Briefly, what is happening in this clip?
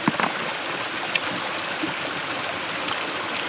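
Steady rush of a rocky river stream flowing among boulders.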